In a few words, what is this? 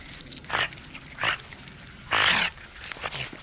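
otter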